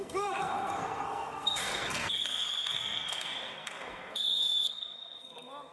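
Referee's whistle stopping play: one long blast of about two and a half seconds, then a short, louder second blast. Players shout just before it.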